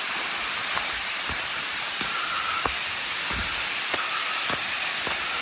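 Steady rushing hiss of a waterfall, with footsteps on a dirt path at a walking pace of nearly two steps a second.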